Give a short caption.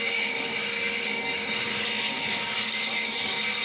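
Powabyke electric bike's 200-watt brushed DC front hub motor, run straight off a small battery: a click as the lead touches the terminal.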